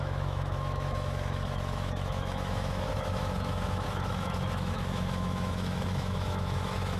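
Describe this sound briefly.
Allis-Chalmers crawler tractor's engine running steadily as the loader crawler drives and turns on its tracks.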